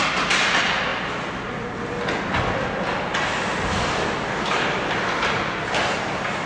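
Ice hockey play: skates scraping and carving the ice, with sharp knocks of sticks and puck, several of them about a second apart, the loudest near the start and at the end.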